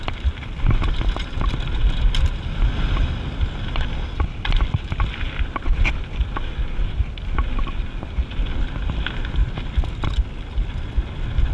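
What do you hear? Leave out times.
Mountain bike riding fast down a gravel trail: tyres crunching over dirt and gravel, and the bike rattling over bumps with many small clicks.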